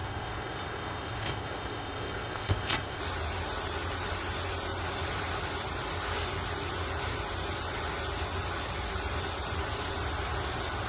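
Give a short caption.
A steady high-pitched insect drone with no rhythm, broken by a few sharp clicks spread through it.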